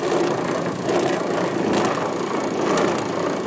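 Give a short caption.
Oreck Orbiter orbital floor machine running steadily, its pad spinning paper towels over a diamond-plate metal tray to buff off dried wax.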